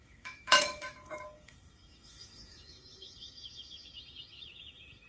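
Titanium pen parts clink together about half a second in with a short metallic ring, followed by a few lighter clicks as the pen is handled. Then a songbird sings one fast trill that falls steadily in pitch over about three seconds.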